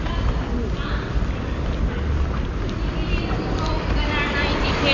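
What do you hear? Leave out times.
Outdoor street ambience: a steady low rumble of wind on the microphone and distant traffic.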